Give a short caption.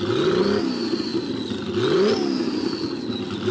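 Porsche 935 Kremer K3's twin-turbo flat-six revved repeatedly by hand at the throttle linkage.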